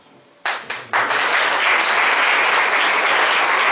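Audience applauding: a few scattered claps, then steady applause from about a second in.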